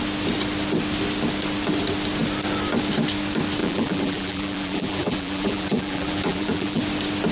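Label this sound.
soldering iron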